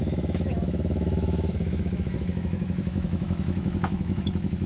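Motorcycle engine idling close by with a steady, fast-pulsing low rumble.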